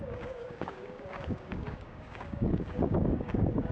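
Footsteps crunching on packed snow at a walking pace, about two or three steps a second. A wavering tone runs through the first half. Wind rumbles on the microphone from just past halfway.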